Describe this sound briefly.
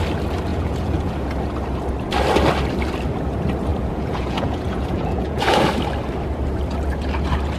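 Water being bailed out of an inflatable dinghy with a bucket.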